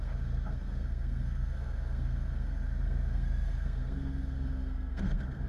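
Pushback tug engine idling with a steady low rumble, and one sharp metal clank about four and a half seconds in as the towbar is coupled to the aircraft's nose gear.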